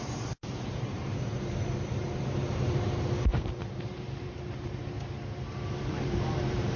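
EMAG VL-3 inverted CNC lathe running with a steady low hum. The sound cuts out for an instant a little under half a second in, and there is one sharp click a little over three seconds in, after which the high hiss falls away.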